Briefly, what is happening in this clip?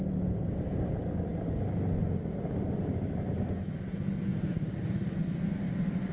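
Go-kart engines on track.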